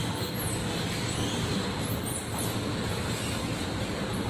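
Inclined moving walkway (travelator) running: a steady mechanical rumble under the rider.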